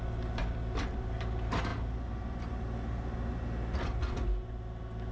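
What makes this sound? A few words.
engine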